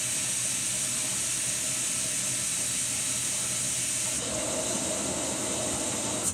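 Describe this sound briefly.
Samsung WF45N5300AW front-load washer filling.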